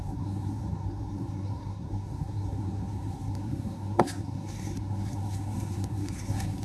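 Hard plastic pipe fittings knocking together as a PVC ball valve is pushed onto a pipe joint: one sharp click about four seconds in, then a few lighter taps, over a steady low background rumble.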